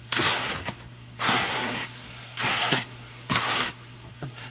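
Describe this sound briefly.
Wool batt being peeled off the fine wire carding cloth of a Brother hand-crank drum carder: short, irregular scratchy swishes and rasps as the fibres pull free of the teeth. A steady low hum runs underneath.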